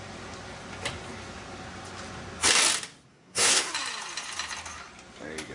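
Pneumatic impact wrench loosening a wheel's lug nut: two short loud bursts about a second apart, the second trailing off in a falling whine as the tool spins down.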